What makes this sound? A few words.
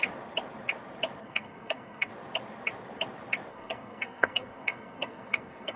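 clicking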